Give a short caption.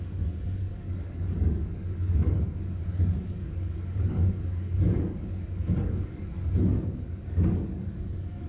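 Liebherr LB30 drilling rig running with a continuous deep rumble, broken by repeated, irregularly spaced knocks and clanks.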